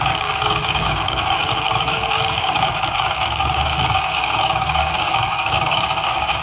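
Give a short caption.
Small DC gear motors of an Arduino robot car running steadily with a whir.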